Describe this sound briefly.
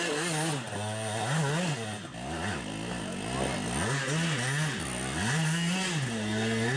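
Classic enduro motorcycle engines revving on a steep forest climb, their pitch rising and falling over and over as the riders blip and hold the throttle.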